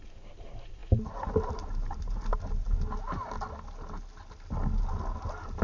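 Underwater sound picked up by a speargun-mounted camera: a low water rush with many scattered clicks and knocks, busier from about a second in.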